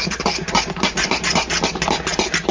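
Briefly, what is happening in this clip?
A spoon stirring thick mashed potatoes in a stainless steel bowl, clinking and scraping against the bowl's side in quick, uneven strokes.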